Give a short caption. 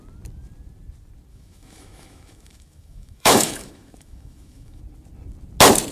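.22 pistol firing two single shots.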